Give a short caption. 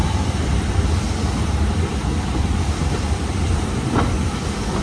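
Steam-hauled passenger train running along the line: a steady rumble of the coaches on the rails, with occasional sharp clicks of wheels over rail joints.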